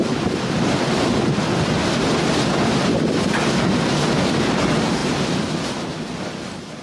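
Strong gale wind buffeting the microphone, with the rush of the sea beneath it, in uneven gusts. It fades out over the last couple of seconds.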